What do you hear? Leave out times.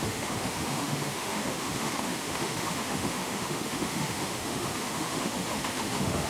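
A strong waterfall pouring over rock into a pool: a steady, unbroken rush of falling water.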